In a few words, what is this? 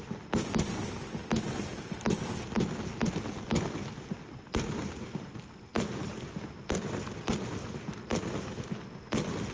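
fireworks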